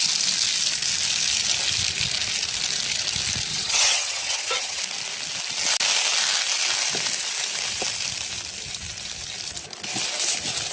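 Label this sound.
frying oil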